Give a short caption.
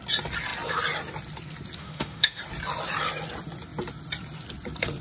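A metal spoon stirring and scraping spiced meat and chickpeas in a metal pot in repeated strokes, with sharp clinks against the pot, as the mixture sizzles in the dried-down pan while the spices are fried in.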